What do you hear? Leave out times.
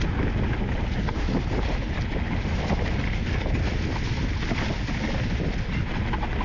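Mountain bike ridden fast down a rough dirt trail: wind buffeting the camera microphone, with the tyres rumbling over the ground and the bike rattling with many small knocks.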